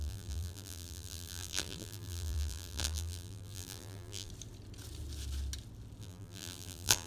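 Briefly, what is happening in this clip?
A parcel being cut open with scissors, its packaging torn and crinkled by hand.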